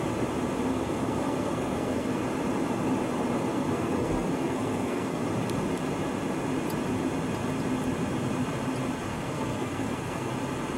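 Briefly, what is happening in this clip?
Steady road noise inside a moving car's cabin: tyres and engine running at freeway speed.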